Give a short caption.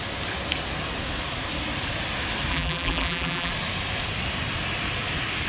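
Embraer 195 airliner's CF34 turbofan engines heard at a distance.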